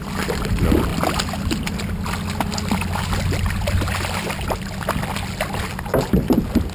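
Water splashing and sloshing beside a plastic kayak as a small fish is let go by hand, with scattered handling clicks and a cluster of sharp knocks about five and a half seconds in.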